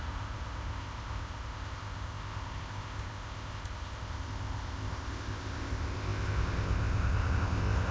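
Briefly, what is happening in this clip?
A vehicle passing by.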